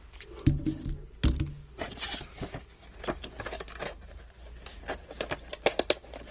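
A cardboard miniatures box being opened and handled: scattered crinkling, tearing and tapping of the packaging. Two brief low hums come about a second in.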